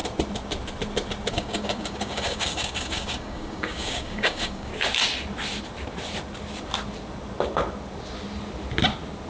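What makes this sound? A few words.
flour sieve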